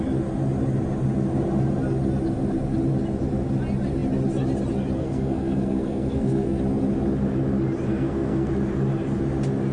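The Saab 340's General Electric CT7 turboprops running at taxi power, heard from inside the cabin beside the propeller: a steady, even drone with several propeller tones held over a low rumble.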